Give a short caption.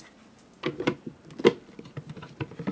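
Softened dried red chili peppers and their soaking water being tipped into a blender jar: a dozen or so irregular clacks, knocks and small wet patters of the peppers, bowl and jar.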